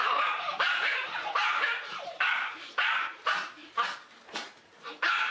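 A dog barking over and over, about two loud barks a second, in play with a person leaning in over it.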